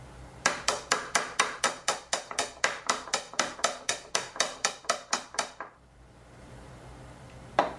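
Glass coffee-maker carafe, held upside down, knocked rapidly and evenly against a bowl about twenty times, four or five knocks a second, to shake cooked sausage out of it. One more single knock near the end as the carafe is set down on the table.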